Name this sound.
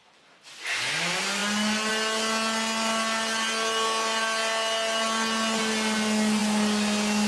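electric sander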